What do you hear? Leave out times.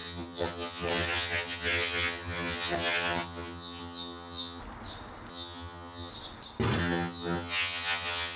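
Plastic meal-kit packets crinkling as they are handled, with dishes clinking.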